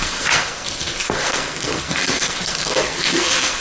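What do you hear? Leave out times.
Gloved hands pressing and patting buttery tart dough and crumbs together on a silicone baking mat: a run of soft taps.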